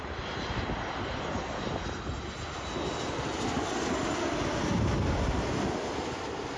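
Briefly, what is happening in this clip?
Boeing 737 MAX 8's CFM LEAP-1B turbofan engines on a landing approach.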